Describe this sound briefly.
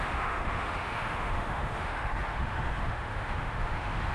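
Freeway traffic heard from the roadside: a continuous rush of tyres and engines from cars and trucks passing at speed, swelling and easing as vehicles go by.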